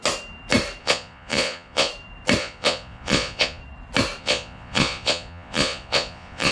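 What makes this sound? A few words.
hammer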